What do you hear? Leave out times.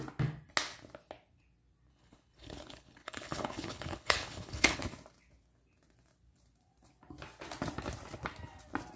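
Paper and plastic packaging being handled on a wooden table: crinkling and rustling in several spells, with a few low knocks, as a holster is unpacked and an instruction sheet is unfolded.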